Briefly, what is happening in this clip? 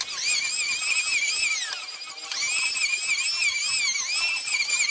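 Electric hand planer running as it planes a solid-wood tabletop: a loud, high-pitched motor whine that wavers in pitch as the blades bite, easing off briefly several times between passes.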